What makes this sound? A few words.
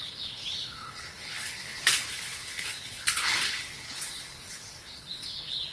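forest ambience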